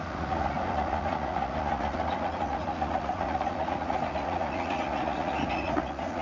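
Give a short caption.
Shantui DH17C2 crawler bulldozer working.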